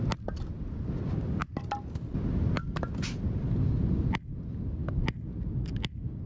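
Hatchet splitting firewood on a wooden chopping block: about six sharp knocks, spaced roughly a second apart.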